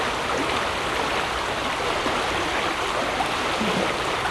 Ilmstraße, Bad Berka, Deutschland - River tones, forms, and gestures 5- 200421.PM22-23
A binaural project.
Headphones recommended for best listening experience.
A personally "defined" 400 Meter space of the Ilm river revealing its diverse tones, forms and gestures. The night peripheral ambience is relatively calm so there is less masking of the space.
Recording technology: Soundman OKM, Zoom F4.
20 April 2021, 22:50